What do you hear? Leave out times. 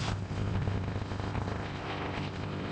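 F450 quadcopter's motors and propellers buzzing steadily, heard from the camera on board.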